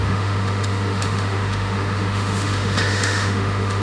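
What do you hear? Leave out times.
Steady low hum of room tone.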